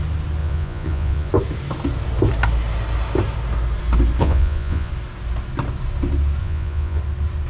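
Scattered light clicks and knocks over a low rumble as a taped bundle of wires is pulled through a rubber firewall grommet.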